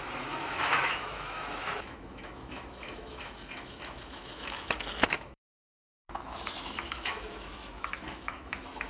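Small toy car's motor and plastic gears running, with many short clicks and ticks as it moves over a rug. The sound cuts out completely for under a second a little past halfway, then carries on.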